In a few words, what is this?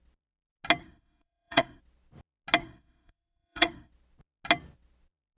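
clock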